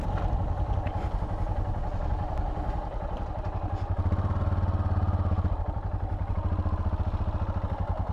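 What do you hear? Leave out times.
Yamaha XT660's single-cylinder four-stroke engine running steadily at low revs as the motorcycle is ridden slowly.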